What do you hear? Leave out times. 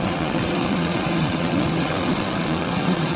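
Two butane cartridge stoves, a Gasmate portable cooker and a small 360-degree burner, burning at full flame: a steady, even rushing hiss, with the 360-degree burner sounding like it is going harder.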